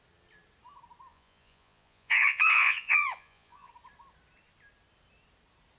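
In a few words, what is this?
junglefowl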